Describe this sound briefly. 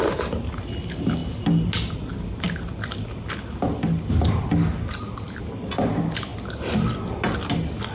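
A person chewing and biting food close to the microphone.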